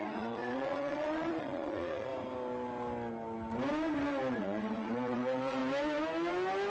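Sportbike engine revving hard through wheelie stunts, its pitch climbing, holding and dipping as the throttle is worked. An abrupt change comes about three and a half seconds in.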